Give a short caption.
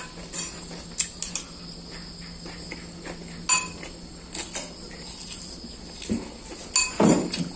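Metal spoon and fork clinking and scraping against a ceramic bowl during a meal.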